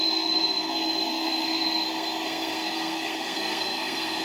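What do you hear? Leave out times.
Jet engines of a Boeing 767-300 freighter running at low taxi power as the aircraft rolls past.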